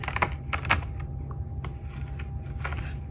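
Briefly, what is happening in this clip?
Cats moving on a corrugated cardboard cat scratcher.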